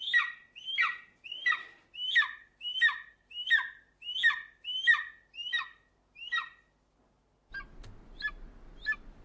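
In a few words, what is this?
eagle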